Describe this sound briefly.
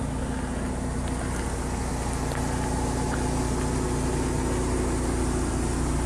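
An engine running steadily at an even pitch, with a steady high hiss above it.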